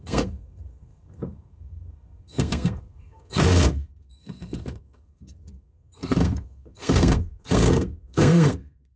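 DeWalt cordless drill/driver run in about ten short trigger bursts. The loudest comes about three and a half seconds in, and four quick ones follow near the end.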